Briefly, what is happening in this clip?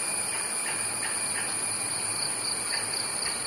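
Chorus of forest insects.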